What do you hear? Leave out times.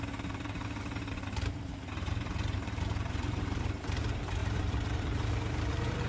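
Swaraj 963 FE tractor's diesel engine running under load as it works the soil.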